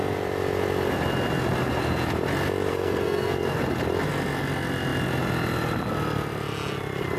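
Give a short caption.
Bullit Hero 125 motorcycle's single-cylinder engine running steadily while riding along at cruising speed.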